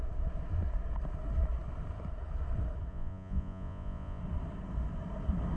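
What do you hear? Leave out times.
Whitewater rapids rushing and churning around a kayak, heard as a dense roar with heavy rumbling buffeting on the microphone and paddle blades splashing through the waves.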